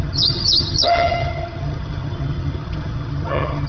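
Ashy prinia singing: three sharp, high notes about a third of a second apart. Right after them comes a lower, drawn-out animal call lasting about a second, and a short one of the same kind near the end.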